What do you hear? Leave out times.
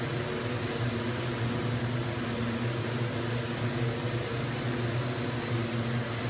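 Rows of DX268 two-for-one (TFO) twisting machines running, their spindles spinning yarn packages: a loud, steady machine drone with a strong low hum and a thin high whine.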